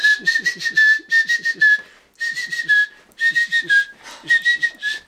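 Bird-like chirping whistle imitating a bird's tweets: runs of quick short chirps at one high pitch, each run dipping slightly at its end, with brief pauses between runs.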